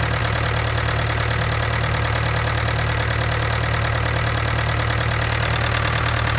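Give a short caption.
Ford 5000 Super Major tractor's four-cylinder diesel engine idling steadily after a cold start at minus ten degrees Celsius, started on glow plugs alone without pre-heating.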